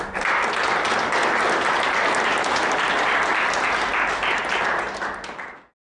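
Audience applauding, a dense patter of many hands clapping. It fades away quickly about a second before the end and gives way to silence.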